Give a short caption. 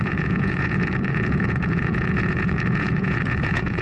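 Steady rush of wind on a bicycle-mounted camera's microphone, mixed with the rumble and continual rattle of road bike tyres over rough, broken gravel road.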